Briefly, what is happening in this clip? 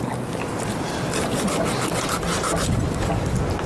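A knife cutting and cracking through a bobcat's ribs.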